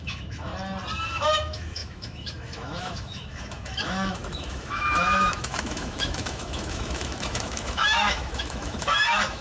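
Domestic geese honking, a string of separate honks throughout, with the two loudest close together near the end.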